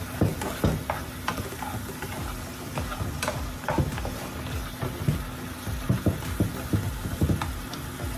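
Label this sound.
frying pan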